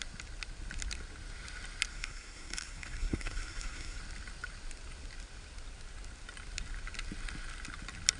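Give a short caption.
Skis sliding and scraping over snow through a run, with frequent small clicks and scrapes and a low wind rumble on the microphone.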